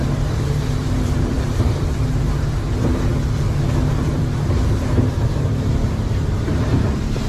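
An engine running steadily with a constant low hum, wind buffeting the microphone; it cuts off suddenly just before the end.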